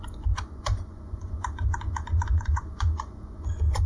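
Typing on a computer keyboard: a quick, irregular run of keystrokes, each a short click with a soft low thud.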